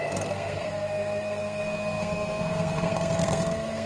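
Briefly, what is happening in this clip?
Electric hand mixer with twin wire beaters running as it beats thin chocolate sponge batter.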